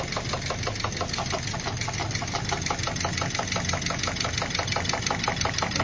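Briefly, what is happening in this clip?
Homemade Stirling engine, built from aluminium-can cylinders with a steel-wire crankshaft and connecting rods and a compact-disc flywheel, running steadily on its heat source.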